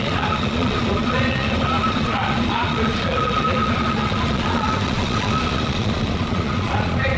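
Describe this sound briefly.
A vehicle engine idling steadily, with indistinct voices talking over it.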